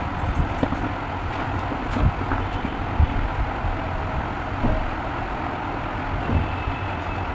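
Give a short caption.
Steady background noise with scattered light clicks and taps as wooden spring clothespins are handled and pulled apart.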